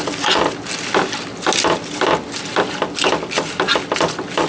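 A spoon stirring baby spinach into broth and rice in a metal pan, knocking and scraping against the pan in irregular clinks, two or three a second.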